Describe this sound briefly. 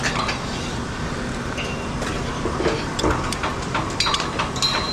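Climbing hardware and hands clinking and knocking irregularly against the metal tubes of a truss tower during a descent, over a steady background noise.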